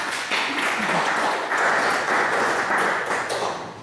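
Audience applauding, swelling about two seconds in and dying away near the end.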